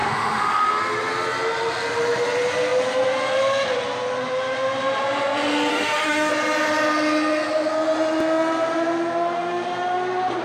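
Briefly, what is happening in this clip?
Ferrari race car engines at high revs, the pitch climbing and dropping back again and again as they accelerate through quick upshifts down the straight.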